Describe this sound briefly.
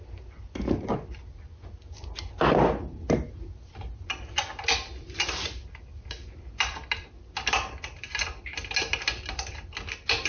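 Hands fitting a plastic air cleaner back cover onto a small engine and starting its screws: irregular light clicks and taps of plastic and small screws.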